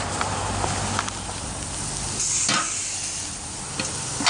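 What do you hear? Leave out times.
Wood-fired vertical fire-tube steam boiler under pressure with its steam blower drawing air through the fire.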